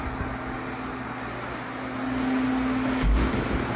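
Room tone with a steady low hum, and a single low thump a little over three seconds in.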